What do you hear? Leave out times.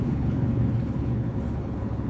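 Hitachi ZX350LC-3 excavator's Isuzu 6HK1 six-cylinder diesel engine running steadily.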